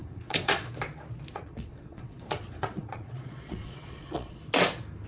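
Mahjong tiles clacking as they are set down and discarded on the table: scattered sharp clicks, with one much louder clack near the end.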